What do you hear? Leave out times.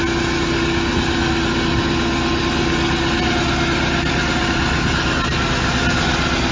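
International 446 V8 engine of a grain truck running.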